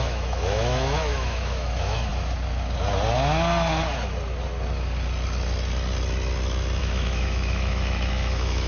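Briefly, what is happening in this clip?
Chainsaw cutting through a fallen pine trunk, its engine pitch dropping as the chain bogs in the cut and rising again as it revs back up, over and over.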